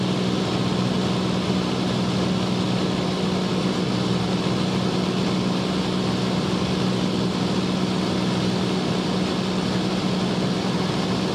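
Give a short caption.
Light aircraft's engine and propeller droning steadily, heard from inside the cabin in cruise: a constant low hum under a wide rush of air noise, with no change in pitch.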